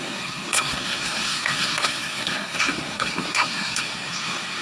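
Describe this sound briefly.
Brussels sprouts sizzling in butter and olive oil in a small camp frying pan over a campfire, with a steady hiss.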